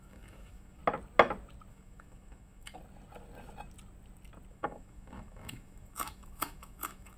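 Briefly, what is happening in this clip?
Close-up eating sounds: chewing and crunching of fried fish and raw vegetables such as young ginger and long beans.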